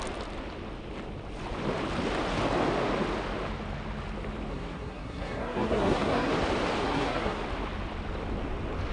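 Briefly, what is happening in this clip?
Small waves washing onto a shingle beach.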